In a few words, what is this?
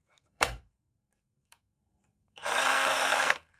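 electric drill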